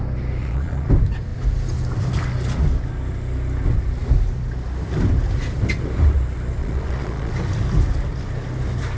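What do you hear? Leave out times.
A boat's engine running with a steady low hum, under wind buffeting the microphone, with scattered knocks and bumps on deck.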